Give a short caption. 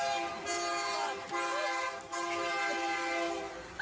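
Freight locomotive's multi-chime air horn sounding a series of long blasts with short breaks, the warning for a grade crossing.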